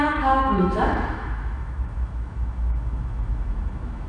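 A woman's voice speaking for about the first second, then room tone with a steady low hum.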